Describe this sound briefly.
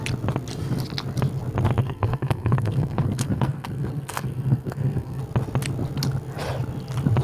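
Close-miked eating: chewing with many short wet mouth clicks and smacks, and fingers working curry-soaked rice against a plate.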